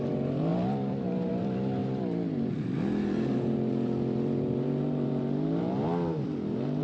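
Honda Rancher 420 ATV's single-cylinder engine revving up and down while pushing through deep, sticky mud. Revs climb near the start, sag about two and a half seconds in, and blip up sharply and drop again around five and a half seconds in.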